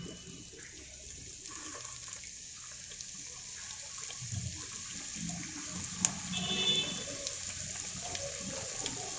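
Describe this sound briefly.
Samosas deep-frying in hot oil in a pan.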